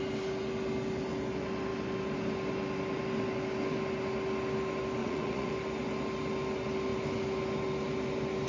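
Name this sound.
tow truck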